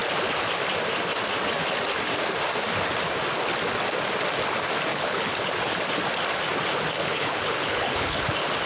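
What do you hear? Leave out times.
Shallow rocky river running over stones and small rapids: a steady rush of flowing water.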